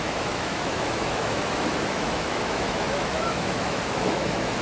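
Steady rushing of running water, an even hiss with no breaks or distinct events.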